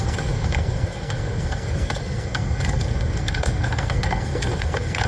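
Light plastic clicks and taps as a trimmed console cupholder tray fitted with a row of 12-volt power sockets is handled and test-fitted into its base, over a steady low rumble.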